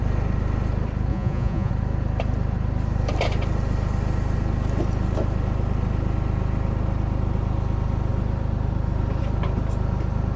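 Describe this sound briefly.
Valtra A93 tractor's diesel engine running steadily at just over 1000 rpm, driving the log crane's hydraulics, with a few short knocks as logs are handled.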